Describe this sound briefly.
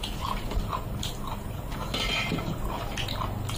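Close-up mouth sounds of eating: wet chewing, smacking and small irregular clicks as rice and curry are eaten by hand.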